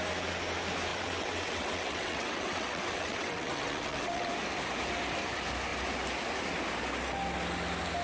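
Shallow river rushing steadily over rocks and through riffles, a constant even rush of water.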